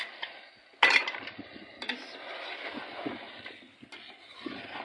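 A spoon scrapes a yogurt-and-spice mix out of a bowl into a metal pot of chicken, then stirs it in, with a few sharp clinks of metal on the bowl and pot about a second apart over the scraping and stirring.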